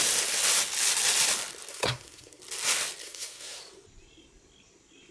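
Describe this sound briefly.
Thin plastic bags crinkling and rustling as raw beef bones are pulled out of them, with a few sharp knocks as bones land on a metal tray.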